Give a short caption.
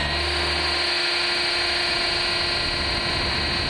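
RC helicopter's motor and rotors running in flight, heard close-up from a camera mounted on the helicopter: a loud, steady whine over a rushing noise.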